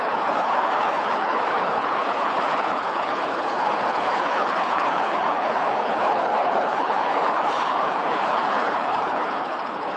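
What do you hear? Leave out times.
A train running close by.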